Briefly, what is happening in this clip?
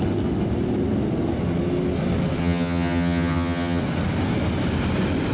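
Motorcycle engines running steadily at idle with a constant low hum.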